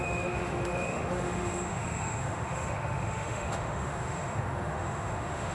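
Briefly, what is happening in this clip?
A distant aircraft motor droning steadily over outdoor background noise.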